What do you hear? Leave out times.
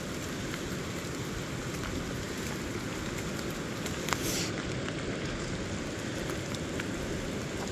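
Steady rushing water noise from the South Fork American River in major flood.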